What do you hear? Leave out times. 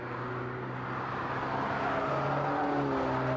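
Mercedes-Benz GLA 45 AMG's turbocharged four-cylinder engine accelerating hard, its pitch climbing through the revs and dropping sharply at each upshift, several times over.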